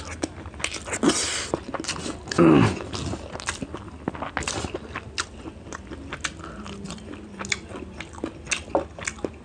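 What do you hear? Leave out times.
Close-miked mouth sounds of a person eating rice by hand: chewing, crunching and lip smacks, with frequent small clicks.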